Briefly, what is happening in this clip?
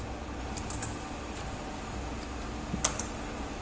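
Computer keyboard keystrokes.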